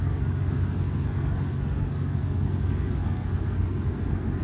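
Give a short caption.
Cessna A185F Skywagon floatplane flying overhead: a steady low drone from its six-cylinder engine and propeller.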